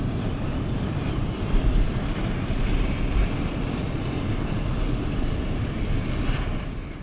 Bismarck & Microwave Towers
Bismarkturm, Microwave tower, overlook, viewing platform, hill, monument, telecommunications, DDR, Background Listening Post
13 July 2010, 13:09